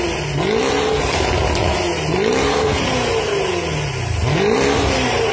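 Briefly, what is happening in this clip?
BMW i8's turbocharged three-cylinder engine revved through a Fi Exhaust valvetronic cat-back system with catless downpipe.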